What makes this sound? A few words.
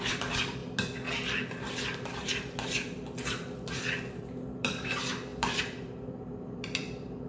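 spoon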